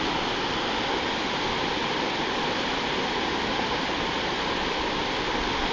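The North Fork of the Stanislaus River running over rocks in shallow riffles: a steady, even rush of water.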